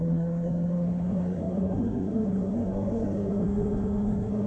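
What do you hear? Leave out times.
Peugeot 306 S16's 2.0-litre 16-valve four-cylinder engine running hard at high revs. The engine note climbs slowly.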